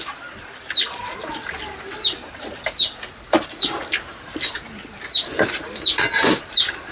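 Chickens clucking faintly, with short high downward chirps about once a second and a few soft clicks.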